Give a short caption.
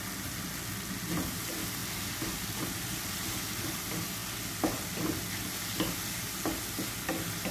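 Sliced onions, tomatoes and green chilies sizzling in oil in a nonstick pan with a steady hiss, while a wooden spatula stirs them with scattered knocks and scrapes against the pan.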